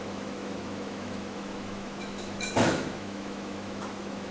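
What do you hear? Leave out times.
Steady machine hum with a low tone, with a few light knocks and clicks.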